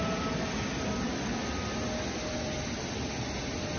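Loud, steady jet aircraft engine noise on an airport apron, with a thin high whine held throughout.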